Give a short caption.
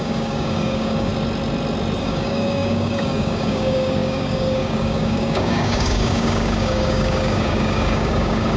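Diesel engines of a JCB 3DX backhoe loader and tractors running steadily, with a slightly wavering whine over the engine note.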